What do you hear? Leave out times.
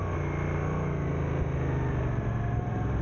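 Suzuki GSX-8S parallel-twin engine pulling in first gear at low speed.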